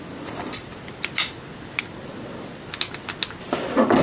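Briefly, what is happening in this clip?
Metal tool parts clinking and clicking as they are handled and fitted together: a bottom bracket facing tool's toothed cutter and spring slid onto its steel shaft.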